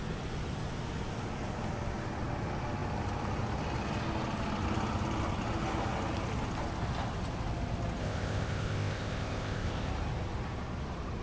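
Engine running steadily, a continuous low rumble.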